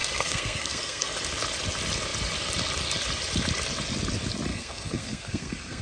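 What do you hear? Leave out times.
Chicken pieces frying in oil in an aluminium pot over a wood fire.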